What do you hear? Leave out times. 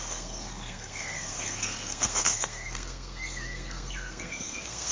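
Nylon tent flysheet rustling and flapping in irregular bursts as it is pulled over the tent and tugged into shape.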